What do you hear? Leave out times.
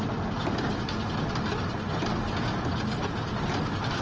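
Big square baler running while baling straw: a loud, steady mechanical clatter of its chains, gears and moving parts, with the tractor engine driving it underneath.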